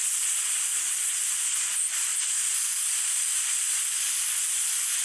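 Handheld gas soldering torch burning with a steady hiss, its flame heating a copper pipe joint to solder a union. The hiss starts abruptly a moment in.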